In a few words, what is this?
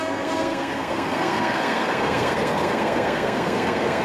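train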